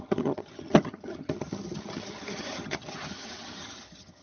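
Cardboard box and inner packaging being handled, rustling and scraping with scattered clicks and one sharp knock about a second in. The noise dies down after about four seconds.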